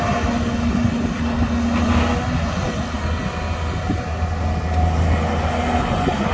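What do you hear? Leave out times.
Volvo tracked excavator's diesel engine running under load while it digs and swings a loaded bucket.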